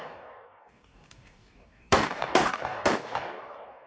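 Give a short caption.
Rifle fire.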